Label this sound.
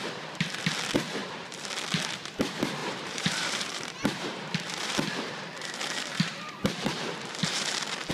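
fireworks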